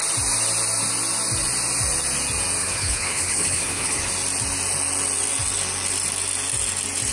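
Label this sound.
angle grinder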